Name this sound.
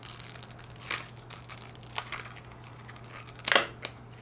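plastic packaging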